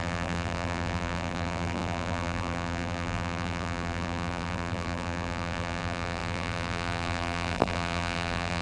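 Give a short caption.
2011 Ford F-350's 6.7L Power Stroke turbo-diesel V8 idling steadily.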